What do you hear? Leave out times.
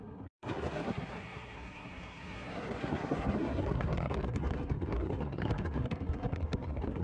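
Wind buffeting the phone's microphone aboard a speedboat under way on the river, over the rush of the boat and the water.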